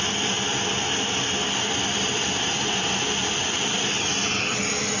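Pink noise test signal played steadily through a sound-system speaker: an even, unbroken hiss across the whole range, used to measure the speaker's frequency response on a phone real-time analyser (RTA) app while setting the equalizer.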